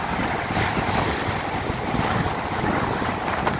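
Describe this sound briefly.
Ocean surf breaking on a sandy beach, a steady wash of rolling waves, with wind buffeting the microphone.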